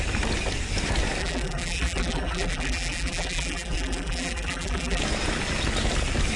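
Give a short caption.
Mountain bike ridden fast down a dirt trail: tyres rolling over dirt and rocks.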